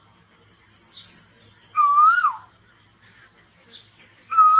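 A short whistled, bird-like call that rises and then falls in pitch, repeating at an even pace of about one every two and a half seconds. Faint short chirps and a thin, steady high tone sound between the calls.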